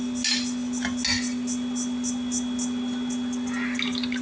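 Two sharp clinks of a spoon against kitchenware, a little under a second apart, over a steady low hum. Near the end comes the soft pour of a wheat-flour and milk batter into a steel saucepan of hot milk.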